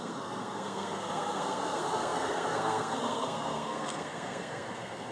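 A vehicle driving past: a rushing noise with a low engine hum that swells to a peak about two and a half seconds in and then fades away.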